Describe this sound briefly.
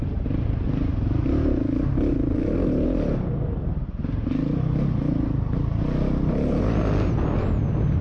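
Husqvarna 701 Enduro's single-cylinder four-stroke engine running hard off-road, the revs rising and falling repeatedly as the throttle is opened and closed.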